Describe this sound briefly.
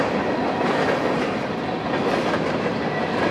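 Freight cars rolling past on steel wheels, a steady rumble with the click of wheels over rail joints.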